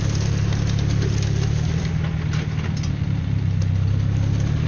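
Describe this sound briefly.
Vintage Ford tractor engine running steadily as the tractor drives across the yard. It grows louder as it passes close.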